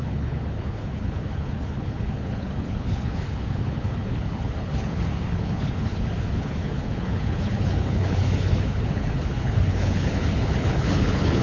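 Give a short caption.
A steady low rumble.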